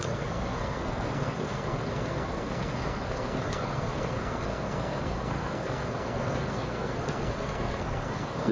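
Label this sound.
hex key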